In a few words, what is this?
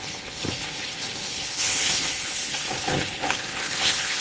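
frying pan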